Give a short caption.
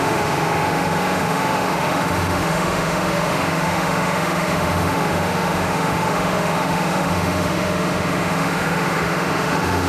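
Diesel engine of a trailer-mounted concrete pump running steadily while pumping concrete.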